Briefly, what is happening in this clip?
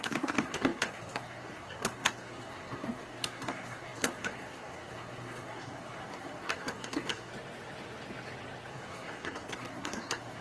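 Scattered light clicks and taps of a small tool and fingers working in the metal mechanism of an opened Technics SL-D30 turntable while grease is applied.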